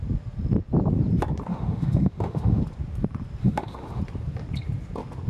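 Tennis rally on a hard court: a series of sharp pops from racket strikes and ball bounces at irregular intervals, with footsteps. A fluttering low rumble of wind on the microphone runs underneath.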